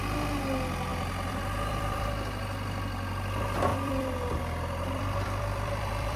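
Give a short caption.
Diesel engines of a Mahindra Arjun tractor and a JCB 3DX backhoe loader running under load in mud and water.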